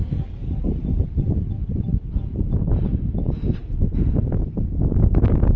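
Wind buffeting the microphone: a loud, irregular low rumble that turns gustier in the last couple of seconds.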